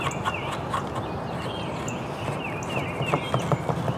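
Birds chirping repeatedly, short falling notes over steady outdoor background noise, with a few faint clicks.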